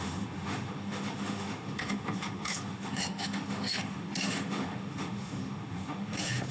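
Metal spoon clinking against a serving dish several times while scooping saucy chicken livers, over a low steady hum.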